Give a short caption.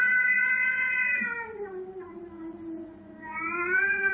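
A cat meowing in three long, drawn-out calls with short pauses between them, each sliding down in pitch; the first is the longest and loudest.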